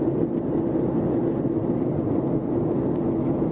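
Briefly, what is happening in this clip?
Cabin noise of a Boeing 737 MAX 8 climbing after takeoff, heard from inside the cabin: the even rush of its CFM LEAP-1B turbofan engines and airflow, with a steady low hum and no change in level.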